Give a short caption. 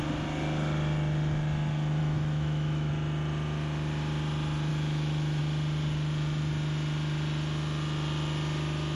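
The engine of a JLG 3394RT rough-terrain scissor lift runs steadily at raised speed, driving the hydraulics as the scissor platform rises.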